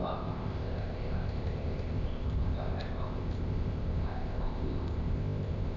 At the station platform, Bird call, Station information broadcast, The train arrived at the stop, Binaural recordings, Sony PCM D100+ Soundman OKM II
Taoyuan City, Taiwan